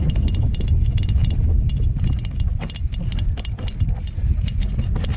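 Mountain bike rattling and clicking as it rides over a bumpy dirt singletrack, metal parts clattering over a steady low rumble.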